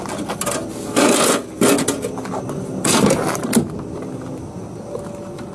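A few short bursts of rustling and clicking: handling noise from the camera and the wiring being moved about close to the microphone, over a faint steady hum.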